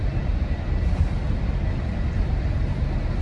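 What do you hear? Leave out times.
GO Transit commuter train heard from inside a passenger coach: a steady low rumble with a faint hum.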